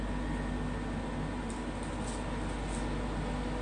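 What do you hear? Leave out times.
Steady mechanical hum inside an enclosed Ferris-wheel gondola, a low rumble with a few held tones under it, and a few faint clicks.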